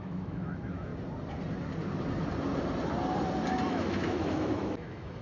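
Steel Vengeance roller coaster train running on its steel track over the wooden support structure, a rising rumble that grows louder as it approaches and drops off abruptly about four and a half seconds in.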